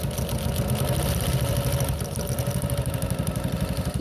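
Industrial walking-foot sewing machine stitching through folded heavy denim: a fast, steady run of needle strokes that stops shortly before the end.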